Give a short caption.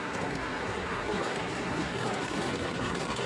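A steady rush of wind on the microphone and the tyres of a moving road bike rolling over a concrete path.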